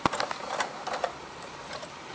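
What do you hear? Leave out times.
Small clicks and rattles from a 1/34-scale diecast Heil Python side-loader garbage truck model, pushed by hand and its automated arm worked to grab a cart.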